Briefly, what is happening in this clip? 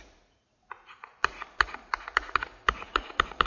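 Pen or stylus tapping on a writing tablet as short strokes are drawn.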